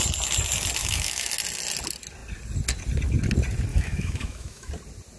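Spinning fishing reel and line whirring for about two seconds, then stopping, followed by a sharp click and low knocks of handling the rod and rod rest.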